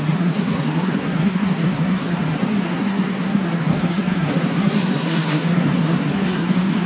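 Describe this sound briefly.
Steady background rumble and hiss of city traffic around a high-rise apartment complex.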